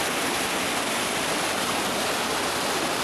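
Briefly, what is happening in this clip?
Mountain stream rushing over rocks and stone slabs, a steady, even rush of water.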